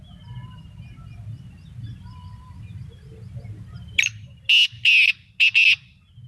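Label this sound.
black francolin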